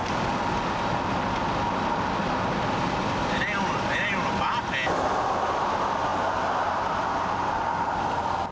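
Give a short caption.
Car cabin noise at highway speed.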